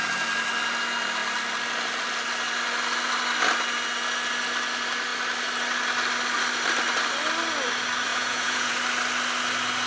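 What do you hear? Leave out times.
Electric hand mixer running steadily, its twin beaters whipping an ice-cream mix in a plastic bowl until it foams up. A steady motor hum with three sharp knocks spread through it.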